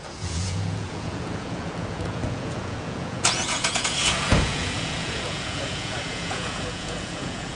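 Chevrolet Traverse SUV engine starting about half a second in and then idling steadily. A car door shuts with a thump just before four and a half seconds in.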